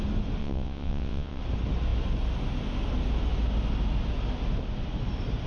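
Steady rumble of an MTR electric train rolling slowly past, with wind buffeting the microphone.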